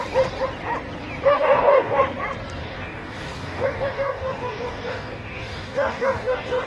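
A dog barking in four quick runs of short, yelping barks, several a second.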